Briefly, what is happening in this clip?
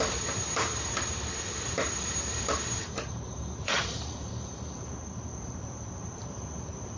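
Cordless drill/driver backing a facemask screw out of a plastic football helmet.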